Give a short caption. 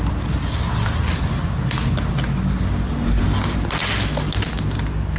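A few light clinks and knocks of a glass display cover being handled and set down.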